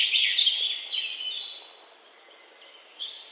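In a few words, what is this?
bird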